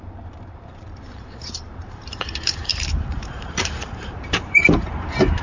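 Clicks and handling noises, then the rear door of a Dodge Ram 3500 crew-cab pickup unlatching with a loud clunk about halfway through as it is pulled open, and a second knock near the end as it swings out.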